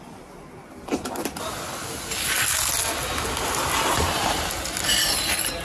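Paratha frying on a flat griddle (tawa): oil sizzling under the flatbread, with a metal spatula scraping and tapping on it now and then. The sizzle starts about a second in, is loudest around the middle, and eases toward the end.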